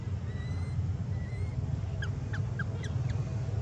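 A few short, high, falling squeaks from a small animal, bunched together about two to three seconds in, after a faint thin high tone, over a steady low rumble.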